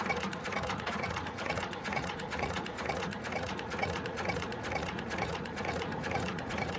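A cobbler's industrial sewing machine stitching shoe leather in a rapid, even run of stitches over the hum of its motor.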